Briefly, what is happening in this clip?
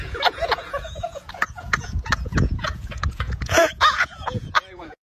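Low voices and laughter mixed with many quick clicking sounds.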